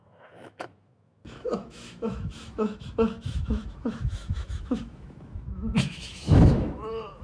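A person's short grunts and groans, several a second, each falling in pitch, from someone lying face down for a massage. About six seconds in there is a loud burst of noise.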